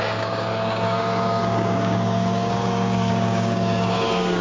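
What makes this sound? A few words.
motorboat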